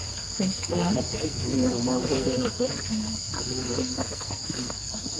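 Steady, high insect drone from a chorus of crickets or similar insects, with indistinct voices coming and going beneath it.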